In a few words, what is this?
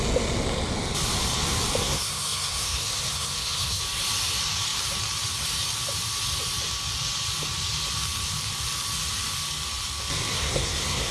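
frying meat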